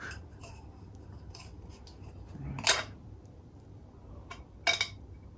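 A pick tool clicking and scraping against a plastic oil filter housing cap while an O-ring seal is worked on it. A few sharp clicks stand out, about three seconds in and again near five seconds.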